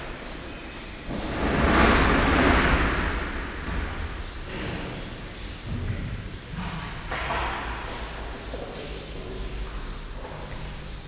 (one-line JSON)
{"title": "St Josef, Hamm, Germany - last piece from the organ noon lock-down", "date": "2020-04-12 11:55:00", "description": "inside a few people dispersed across empty benches, last piece from the organ, the organist packs up and leaves… noon, lock-down...", "latitude": "51.67", "longitude": "7.80", "altitude": "65", "timezone": "Europe/Berlin"}